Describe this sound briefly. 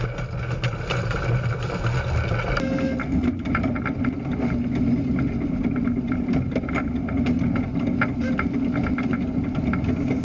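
Steady running noise of a small train moving along the track, heard from close beside the wheels.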